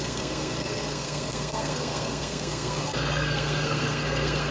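Steady hiss with a low hum underneath; the sound changes abruptly about three seconds in.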